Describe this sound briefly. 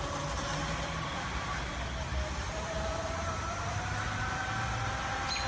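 Razor Dune Buggy's electric motor, a 24-volt 400-watt Currie motor overvolted to 36 volts, whining up in pitch as the buggy pulls away.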